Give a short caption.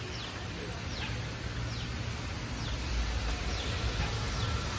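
Steady outdoor rain hiss.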